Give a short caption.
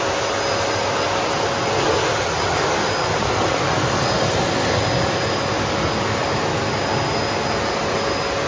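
Bosch BGS21X320 bagless canister vacuum cleaner running steadily.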